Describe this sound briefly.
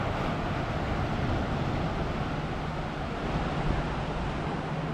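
Steady wash of small waves breaking on a sandy beach.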